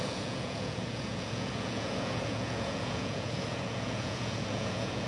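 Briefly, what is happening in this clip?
Lockheed C-130 Hercules turboprop engines running on the ground with the propellers turning.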